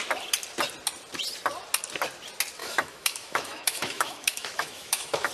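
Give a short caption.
Table tennis rally.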